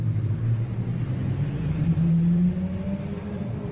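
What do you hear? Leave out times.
Supercar engines idling and revving in slow traffic, their pitch falling and rising as the cars ease off and pull away.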